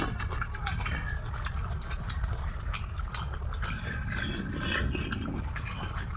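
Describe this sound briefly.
Several people eating rice and beef curry with their hands: chewing and mouth sounds with scattered small clicks, over a steady low hum.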